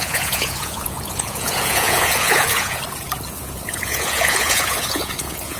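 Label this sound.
creek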